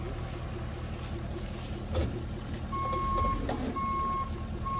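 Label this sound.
truck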